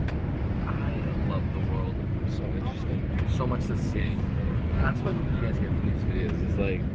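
Steady airliner cabin noise in flight, the low rush of engines and air, cutting in sharply just after the start, with a voice talking over it.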